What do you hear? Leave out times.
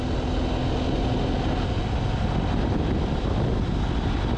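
BMW F700GS's parallel-twin engine running steadily at road speed, under a constant rush of wind on the microphone.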